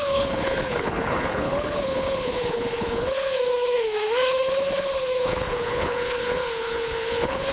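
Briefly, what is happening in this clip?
Multirotor FPV drone's electric motors and propellers whining steadily, pitch dipping and rising several times as the throttle changes, with a hiss of air over the onboard camera's microphone.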